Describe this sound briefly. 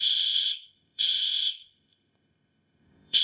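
System Sensor SpectrAlert Advance P2R horn strobe sounding its horn at full volume, really loud and high-pitched.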